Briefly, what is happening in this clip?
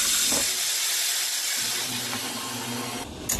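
Milling machine drilling a 5/16-inch hole in mild steel plate under the steady hiss of an air-blast mist coolant nozzle.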